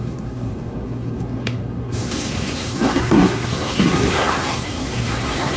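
Kitchen tap turned on about two seconds in, water running steadily into a sink, with a few light knocks while it runs.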